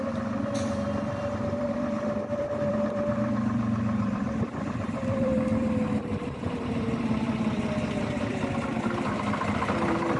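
Engine of a half-cab double-decker bus pulling up the street and passing close, with a steady low running note and a whining tone above it that rises over the first few seconds, returns briefly midway, then falls away.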